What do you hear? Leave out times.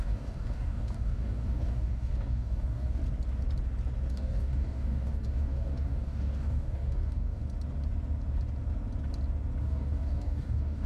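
Vehicle engine and road noise heard from inside the moving vehicle.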